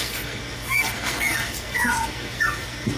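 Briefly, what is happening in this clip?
Seven-week-old puppies whimpering: a string of short, high whines, each falling in pitch.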